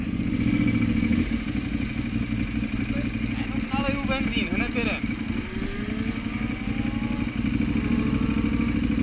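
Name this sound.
motorcycle engine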